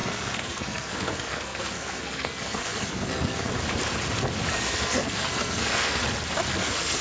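Wind buffeting the microphone, over water splashing along the hull of a canoe under sail. Louder from about two and a half seconds in.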